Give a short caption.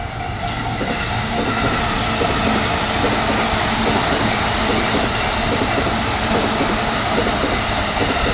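JR East E233-series Keihin-Tohoku Line electric train passing close by.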